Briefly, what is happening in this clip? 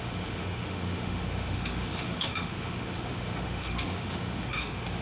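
Chopsticks clinking lightly against a ceramic bowl and plate, about half a dozen scattered clicks as food is picked up, over a steady low hum.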